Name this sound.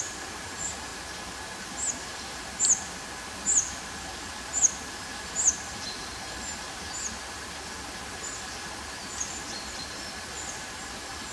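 songbird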